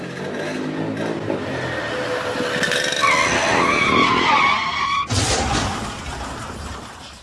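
A vehicle skids with tyres squealing in a wavering screech that builds up, then crashes with a sudden loud impact about five seconds in; clattering follows and fades away.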